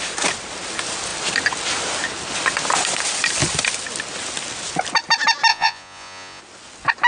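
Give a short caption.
Low rustling.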